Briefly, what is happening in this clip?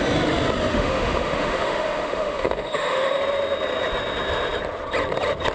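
Traxxas E-Maxx electric RC monster truck heard from a camera mounted on its body: the motors and gearing whine up and down with the throttle over steady tyre and chassis noise, with many knocks as it runs over the driveway and lawn.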